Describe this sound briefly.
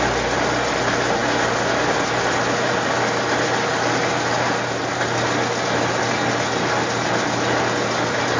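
Metal lathe running with a twist drill in the tailstock chuck cutting into a spinning steel bar: a steady motor hum under a dense cutting hiss.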